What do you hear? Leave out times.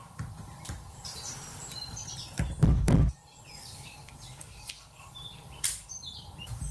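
Clicks and knocks of a small machined metal clamping jig being handled and adjusted on a wooden table.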